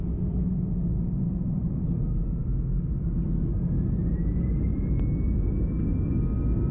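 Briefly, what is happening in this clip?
Airbus A320 jet engines heard from inside the cabin, over a loud, steady low rumble.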